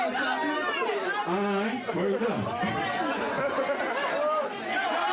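Chatter of several voices talking over one another at once, not one clear speaker.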